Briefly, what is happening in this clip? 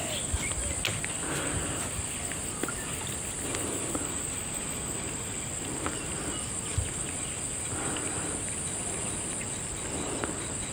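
A steady high-pitched insect drone.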